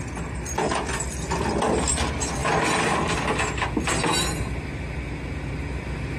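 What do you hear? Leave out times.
Tow truck engine running steadily.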